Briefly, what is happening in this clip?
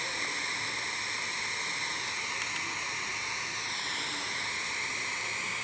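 Jeweller's gas soldering torch flame hissing steadily, heating the joint of the twisted ring blank until the solder flows.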